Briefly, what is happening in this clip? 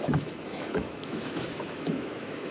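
Small boat drifting on the water, waves lapping and slapping against the hull, with scattered knocks from the boat and fishing gear being handled.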